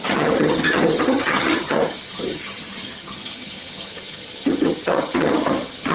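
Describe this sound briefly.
Kitchen tap running steadily into a sink while dishes and pots clatter and knock now and then.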